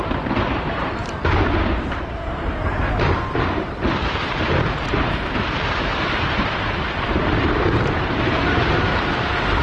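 Large fireworks display: a dense, continuous barrage of booms and crackles, with sharp loud bangs about one and a half and three and a half seconds in.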